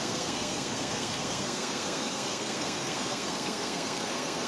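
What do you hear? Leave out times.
Steady rushing noise of cobblestone and gravel pouring down the barge hold's chute during unloading, with a faint machine hum underneath.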